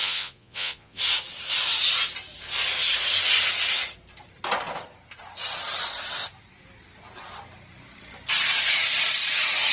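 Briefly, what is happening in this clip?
Compressed-air spray gun hissing as it blasts cleaning fluid over an automatic transmission valve body. The spray starts and stops repeatedly, in long bursts broken by short pauses.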